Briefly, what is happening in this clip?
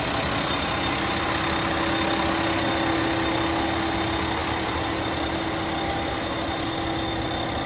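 Diesel railcar engine idling steadily.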